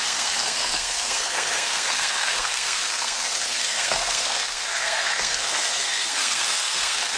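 Corned beef brisket searing in hot peanut oil in a skillet: a steady sizzle and hiss of frying.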